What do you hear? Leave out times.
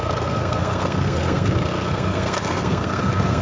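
A small vehicle's engine running steadily while travelling along a rough dirt road, with road and wind noise and a steady high whine above the engine note.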